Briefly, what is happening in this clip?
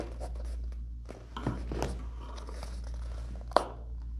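Unboxing handling noise: leatherette sunglasses cases opened and handled, and a cleaning cloth's plastic sleeve crinkled, in rustling bursts with a few sharp clicks, over a steady low hum.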